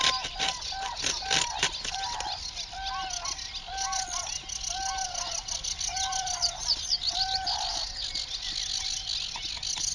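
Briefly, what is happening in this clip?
Several birds singing together in a dawn chorus of chirps and rapid trills over a low steady rumble.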